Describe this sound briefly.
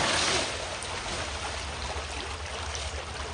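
A guineo majoncho banana plant falling after being cut.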